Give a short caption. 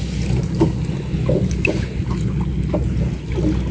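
Water splashing in a shallow plastic-lined tub as a hand grabs for a small live cobia, with a few sudden splashes and knocks.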